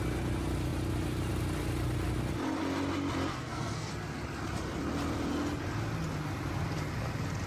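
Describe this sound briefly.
ATV (quad bike) engines running as they are ridden over dirt and mud tracks.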